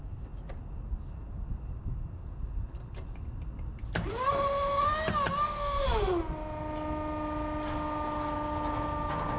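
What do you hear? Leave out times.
Car-hauler trailer's hydraulic system whining as the control-valve levers are worked to lower a deck.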